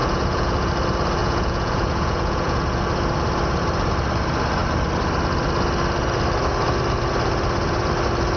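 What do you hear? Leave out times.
2021 Harley-Davidson Sport Glide's Milwaukee-Eight 107 V-twin running under way.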